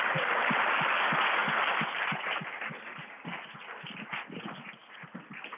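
Audience applauding, fullest in the first two seconds and then dying away to a few scattered claps.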